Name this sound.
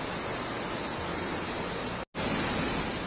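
waterfall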